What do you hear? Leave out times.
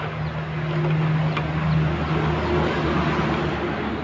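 A passing vehicle's engine hum swells and fades.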